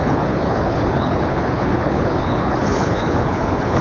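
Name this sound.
bird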